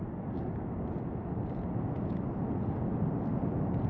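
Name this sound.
vehicle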